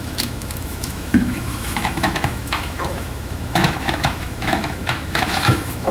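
Irregular small clicks and knocks of plastic bottles being handled and set down on a stone countertop, with a louder knock near the end.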